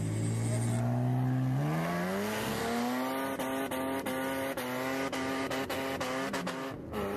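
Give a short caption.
Nissan Patrol 4WD engine revving hard and held at high revs while climbing a steep rutted track.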